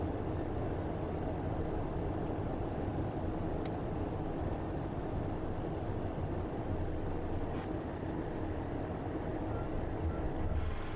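Steady cockpit noise of a Cessna Citation Encore business jet through the landing flare, touchdown and rollout: its twin turbofan engines and the airflow, with a constant low hum.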